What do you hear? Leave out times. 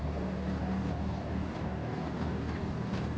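Deutz-Fahr Agrolux tractor's diesel engine running steadily under load, driving a rotary tiller that churns soil and chopped banana stalks.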